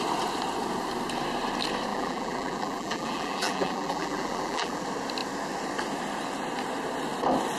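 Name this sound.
car door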